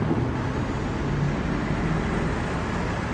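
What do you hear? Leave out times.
A tram running along its rails: a steady rumble of wheels and running gear.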